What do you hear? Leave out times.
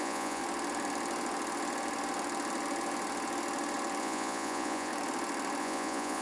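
8mm film projector running, a steady mechanical hum of several constant tones that does not change.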